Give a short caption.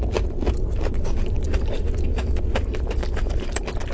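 Close-miked eating with the hand: wet chewing, lip smacks and irregular crunches of curry-soaked rice and chicken, with fingers squelching through rice on the plate. A low steady hum runs underneath.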